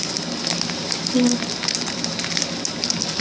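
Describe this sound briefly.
Budgies pecking and cracking seed from a mixed seed pile, a faint stream of quick, irregular little clicks.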